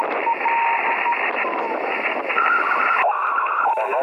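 Morse code (CW) tone keyed on and off in dots and dashes, received over band hiss through a Yaesu FT-817ND portable HF transceiver's speaker. The keying stops about a third of the way in, leaving static with a brief higher tone near the end.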